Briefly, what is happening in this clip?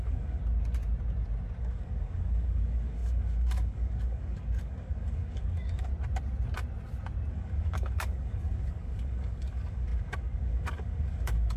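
Scattered clicks and light plastic rattles of a toy RC monster truck being handled, over a steady low rumble.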